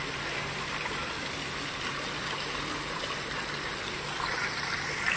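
Fountain water spraying and splashing steadily into a pond, an even watery hiss.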